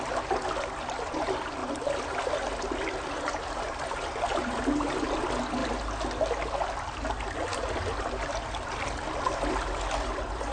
Soundscapes > Nature
A recording of water passing through a small tunnel.